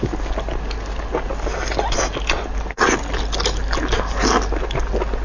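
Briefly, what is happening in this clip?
Close-up mouth sounds of someone eating a chewy, sauce-coated meat: biting and chewing with irregular wet smacks and clicks.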